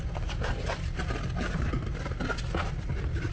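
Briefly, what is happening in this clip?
Cardboard and paper being cut and handled: scattered snips, scrapes and light taps.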